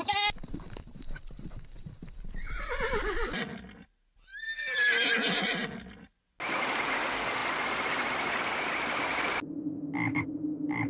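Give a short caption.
A run of separate farm-animal recordings. Cattle mooing comes first.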